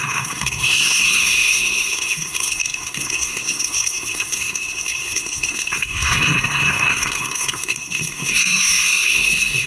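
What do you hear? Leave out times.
Scuba diver breathing through a regulator underwater: a hissing inhale.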